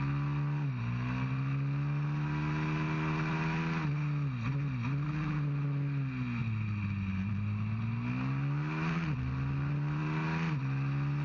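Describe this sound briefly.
A 190cc pit bike's single-cylinder four-stroke engine, heard from a camera mounted on the bike, revving hard around a track.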